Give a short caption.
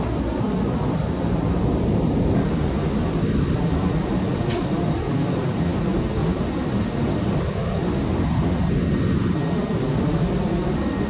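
Steady drone of a C-17 Globemaster III's cargo hold in flight, engine and airflow noise.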